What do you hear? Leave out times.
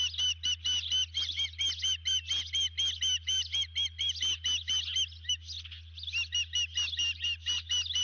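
Osprey calling on the nest.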